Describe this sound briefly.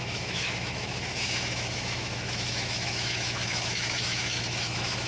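Pressure washer running: a steady motor hum under the hiss of the water jet spraying motorcycles.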